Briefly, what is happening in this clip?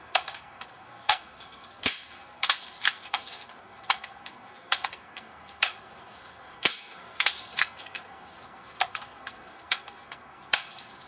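Camera shutter clicking during a photo shoot: sharp single clicks at an irregular pace, sometimes two or three in quick succession, over a steady background hum.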